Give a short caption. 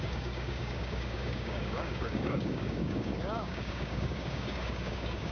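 A Farmall 200 tractor running steadily on the belt, driving an old threshing machine through wheat sheaves: a constant low mechanical drone and hum.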